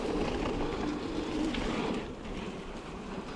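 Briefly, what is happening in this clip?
Mountain bike riding down a damp dirt singletrack: tyre rumble on dirt, rattles and knocks as it goes over bumps, and wind on the microphone. Several short, steady buzzes come and go through the ride.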